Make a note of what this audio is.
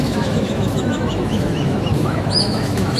Soundscapes > Urban
Corfu - Corfu Town, Church Tolling Bells, People, Birds, Calm
Field-recording made in Corfu on an iPhone SE in the summer of 2025.
tolling, tollingbells, church, corfutown, corfu, bells